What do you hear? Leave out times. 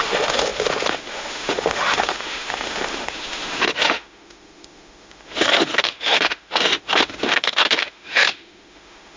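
Crinkling, rustling noise.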